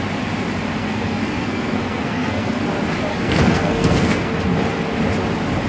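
Bus interior in a heavy rainstorm: a steady engine hum under the rush of rain and wet road noise. About three and a half seconds in, a louder burst of clattering noise lasts about a second.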